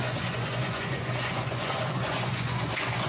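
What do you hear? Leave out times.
A plastic bag crinkling and rustling as crushed Oreo cookie pieces are shaken out of it onto a dessert.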